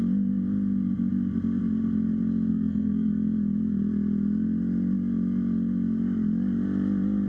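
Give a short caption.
Dirt bike engine being ridden in an off-road race, running at a fairly steady pitch.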